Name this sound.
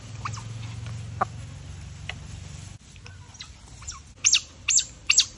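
otter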